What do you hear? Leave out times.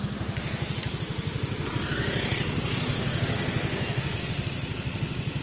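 An engine running steadily, with a fast, even pulse.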